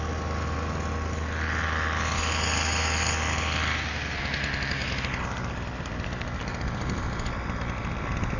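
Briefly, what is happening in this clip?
Small two-stroke weedeater engine driving a motorized sand board, running at a steady pitch.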